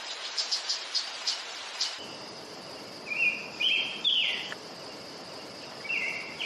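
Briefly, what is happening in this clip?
Insects trilling steadily in the background, the high trill changing pitch abruptly a few times.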